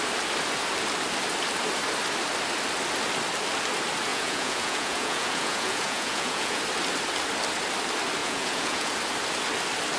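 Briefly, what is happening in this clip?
Heavy tropical downpour: rain falling steadily as a dense, even hiss that does not let up.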